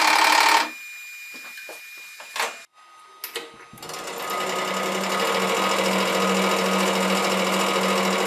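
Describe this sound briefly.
Electric hydraulic press pump running with a steady whine that grows louder as the ram presses down under rising load.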